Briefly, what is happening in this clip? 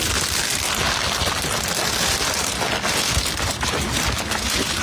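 Cellophane wrapping on flower bouquets crinkling close to the microphone.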